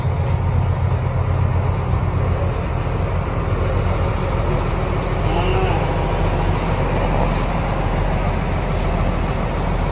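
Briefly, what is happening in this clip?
A parked coach bus's diesel engine idling steadily, heard from inside the passenger cabin, with a few short knocks.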